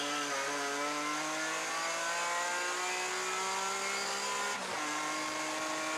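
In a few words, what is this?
race car engine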